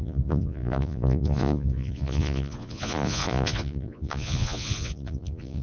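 Water splashing and trickling, mixed with small scattered clicks and knocks, with two longer hissing splashes around the middle.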